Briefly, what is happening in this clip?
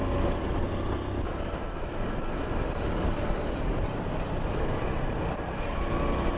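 Motorcycle engine running steadily at riding speed, with wind rush on the microphone.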